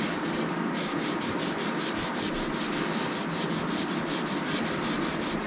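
A cloth loaded with Yorkshire Grit abrasive paste rubbing on a small wooden box spinning on a wood lathe, to grind the surface smooth. The steady rubbing sharpens into a rapid, even scratching about half a second in, over the lathe's steady running.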